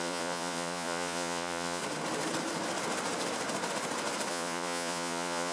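Fountain water pouring over the rim of its bowl and splashing into the pool below, a steady rushing splash.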